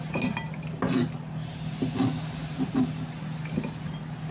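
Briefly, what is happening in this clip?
Kitchen knife chopping chayote into cubes on a wooden cutting board.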